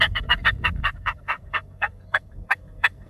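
A man calling like a wild turkey on a mouth (diaphragm) turkey call, hands cupped over his mouth. It is a fast run of about fifteen short, sharp yelps that starts quickly, slows, and stops a little past two and a half seconds in.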